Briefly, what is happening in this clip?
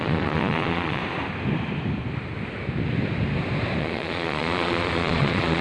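Ocean surf breaking and washing up a sandy beach, with wind buffeting the microphone.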